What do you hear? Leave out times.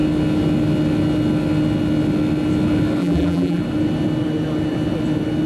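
Boeing 737-400's CFM56-3C1 turbofan engines at climb power, heard from inside the cabin: a steady drone with a strong low hum and several steady higher tones over the rush of air.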